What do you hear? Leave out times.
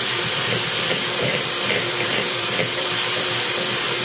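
Electric hand mixer running steadily, its beaters whipping powdered whipped-cream mix with cold milk in a bowl.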